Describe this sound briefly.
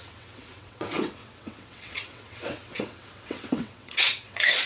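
Baikal IZH MP-53M spring-piston break-barrel air pistol being cocked: scattered metallic clicks and two clusters of louder clacks.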